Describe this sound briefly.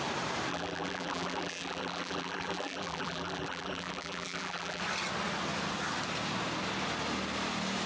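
Steady roadside traffic noise.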